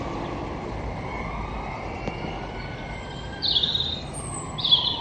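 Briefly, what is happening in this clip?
A road vehicle drives past.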